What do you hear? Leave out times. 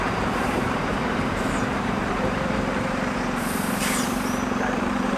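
ČD RegioSpider (Stadler Regio-Shuttle RS1) diesel railcar passing and pulling away, its underfloor diesel engine running with a steady hum.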